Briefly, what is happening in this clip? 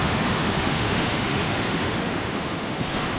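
Pacific surf washing over a beach of smooth volcanic boulders and pebbles.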